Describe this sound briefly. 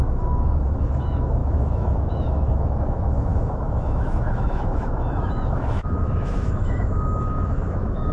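Outdoor ambience: a steady low rumble with faint bird chirps.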